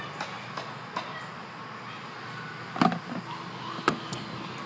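Fuel being poured through a plastic funnel into a snowmobile, then the funnel and jug being handled: a faint steady hiss with a few light ticks, sharp knocks about three and four seconds in, and a clatter of knocks near the end.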